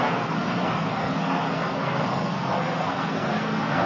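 Steady drone of the Northrop P-61 Black Widow's twin Pratt & Whitney R-2800 radial engines and propellers on a gear-down landing approach, heard on an old film soundtrack.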